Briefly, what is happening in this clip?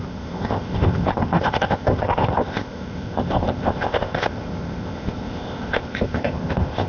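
Poultry clucking.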